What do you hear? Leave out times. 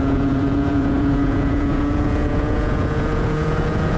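Rotax 125 cc two-stroke kart engine running at racing speed, heard onboard.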